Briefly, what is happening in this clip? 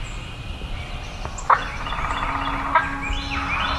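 Wild turkeys calling in spring woods.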